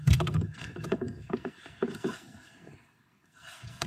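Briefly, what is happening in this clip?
A steering wheel lock being handled by hand.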